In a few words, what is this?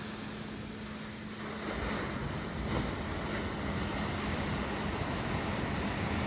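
ocean waves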